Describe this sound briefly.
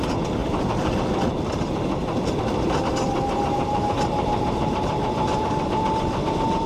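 Solar race car at speed, heard from its cockpit: a loud, steady rumble of tyres and wind.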